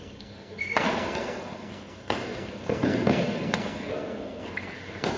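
Badminton rally: about five sharp racket hits on the shuttlecock, spaced roughly a second apart, with players' footsteps thudding on the court, echoing in a large hall.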